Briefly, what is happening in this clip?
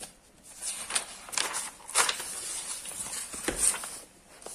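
Paper pages of a textbook being turned, a series of short soft rustles and swishes.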